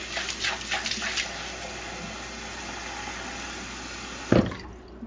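Kitchen faucet running into a glass measuring cup, a steady rush of water filling it, with a few sharper splashes in the first second or so. About four and a half seconds in, the flow stops with a knock.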